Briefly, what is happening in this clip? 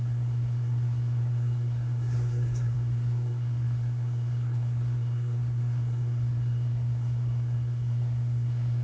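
Synology DS923+ NAS loaded with four Seagate IronWolf Pro 24TB 7200 rpm hard drives running while it boots: a steady low hum.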